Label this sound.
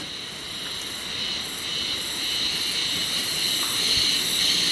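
drone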